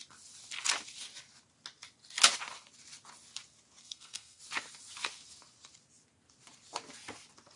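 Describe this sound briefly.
Paper pages of a handmade junk journal being turned one after another by hand: a string of short, irregular papery rustles and flicks with brief pauses between.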